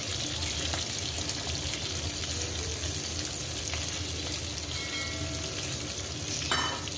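Hot oil sizzling steadily in a kadai with whole spices, dried red chillies, curry leaves and green chillies frying, as sliced onions go into the pan. A short sharp knock about six and a half seconds in.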